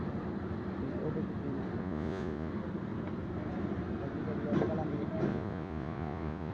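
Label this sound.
construction site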